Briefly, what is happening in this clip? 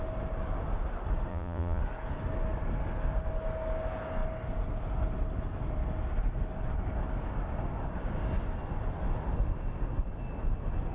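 Jet airliner engines running.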